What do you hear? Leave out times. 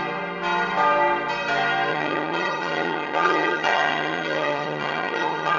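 Four bronze church bells tuned d', f', g' and b', cast in 1950 by Junker of Brilon, ringing together in full peal, heard from inside the bell tower: a continuous stream of overlapping strikes over a long-sustained ringing hum.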